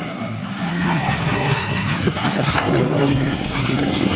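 Airplane flying low overhead: a steady low engine hum swells, and about two seconds in gives way to a loud, rough roar as it passes.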